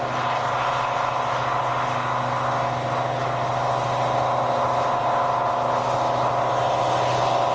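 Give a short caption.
Class 55 Deltic diesel locomotive running under power as it approaches and passes, its two Napier Deltic two-stroke engines giving a steady, many-toned drone.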